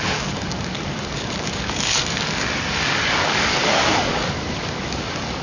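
Dry fallen leaves rustling and crackling as a Dione's ratsnake crawls through the leaf litter, in irregular swells with a sharp crackle about two seconds in.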